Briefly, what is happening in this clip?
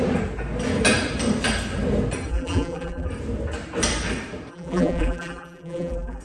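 Four-bearing roller trolley rolling along a Unistrut strut channel under the load of a hoisted ATV, a rumbling rattle with scattered knocks that swells and fades as it is pushed by hand.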